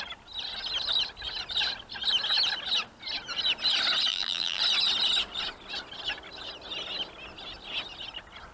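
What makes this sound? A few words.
birds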